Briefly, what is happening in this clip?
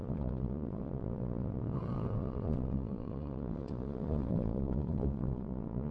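Steady low rumble of a Whipple-supercharged 2021 Ford F-150 cruising, heard inside the cab: engine and road noise at an even level.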